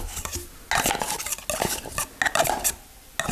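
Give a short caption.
Close-miked ASMR handling of a plastic jar and its green plastic lid, and fingers working on a foam microphone cover.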